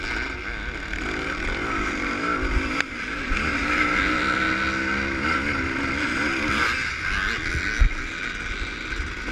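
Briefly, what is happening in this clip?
ČZ two-stroke motocross motorcycle engine heard from the bike itself while racing, its revs rising and falling over and over with throttle and gear changes.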